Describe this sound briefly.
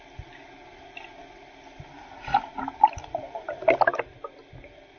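Underwater sound heard through a waterproof camera housing.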